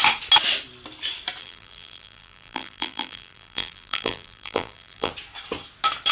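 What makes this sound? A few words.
mortar and pestle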